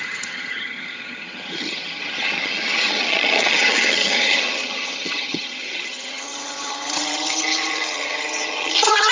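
An engine drones steadily, coming through more plainly from about six seconds in. Near the end a brief loud sound with a wavering pitch cuts across it.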